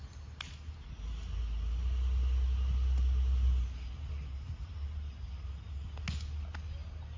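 Two sharp smacks of a volleyball being hit, one just under half a second in and one about five and a half seconds in, over a low rumble that swells for a couple of seconds and drops off suddenly about halfway through.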